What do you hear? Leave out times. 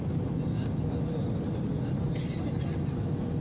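Jet airliner cabin noise during the descent with flaps extended: a steady low rumble of engines and airflow heard through the fuselage, with a faint steady hum.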